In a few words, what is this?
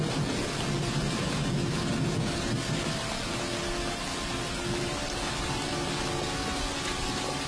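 thunderstorm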